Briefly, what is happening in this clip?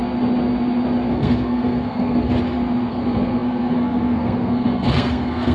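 GEU-40 diesel-electric locomotive running steadily, heard from inside the cab, with a constant hum and sharp clicks now and then from the wheels over rail joints.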